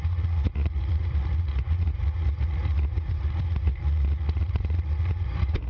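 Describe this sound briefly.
Wind rumbling on a bicycle-mounted camera's microphone while riding.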